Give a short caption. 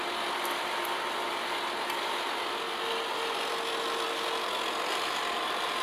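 Lucas horizontal boring mill running with a large drill cutting through 4-inch-thick steel plate: a steady machine hum with a few held tones and cutting noise, unchanged throughout.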